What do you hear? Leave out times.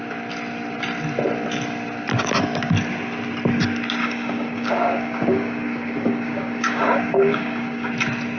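Close-up chewing of a chicken burger.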